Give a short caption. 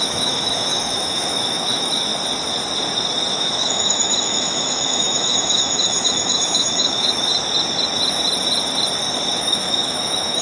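Forest insect chorus, crickets or cicadas: several steady high-pitched trills over a background hiss.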